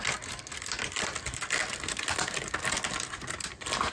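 Stiff paper packaging being opened and unfolded by hand: an irregular run of crisp clicks and crackles, a few a second.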